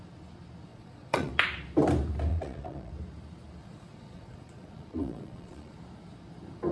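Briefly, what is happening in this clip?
Pool shot.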